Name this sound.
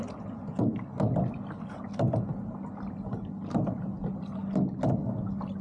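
boat hull splash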